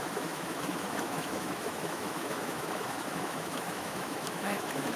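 Steady rush of stream water running over rocks.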